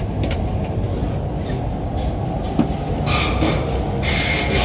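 Inside the carriage of an MTR Q-Train running through the tunnel: a steady low rumble of wheels on rail, with stretches of higher hissing noise in the second half.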